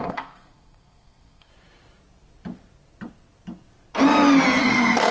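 Small electric motor in a lifesize Hover Pram toy driving its canopy, a steady whine that starts about three and a half seconds in, with a sharp clack about a second later. The canopy is binding on something as it moves. Before that come a few light plastic taps as the canopy is handled.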